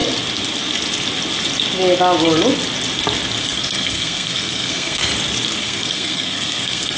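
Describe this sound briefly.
Breaded chicken pieces deep-frying in hot sunflower oil in an iron kadai, a steady sizzle, with clicks and scrapes of a steel slotted spatula turning them against the pan.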